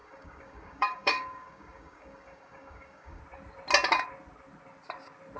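A slate pencil knocking and clinking against the sides of an aluminium bowl of water as it is dipped and stirred. Two sharp clinks come about a second in, a louder cluster of knocks around four seconds in, and lighter taps near the end.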